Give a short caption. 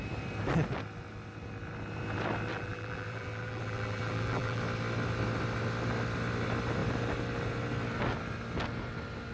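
Yamaha 150cc single-cylinder motorcycle engine running at a steady cruise, its note drifting gently up and down with road speed, with wind rushing over the camera microphone.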